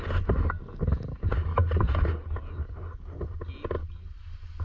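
Wind buffeting a handheld action camera's microphone as a strong, uneven low rumble, with irregular knocks and rustles of handling, busiest in the first couple of seconds.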